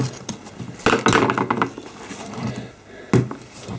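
Small metal tool and diecast model parts being handled on a tabletop, clicking and knocking: a quick cluster of clicks about a second in, a sharp knock a little past three seconds, and another near the end.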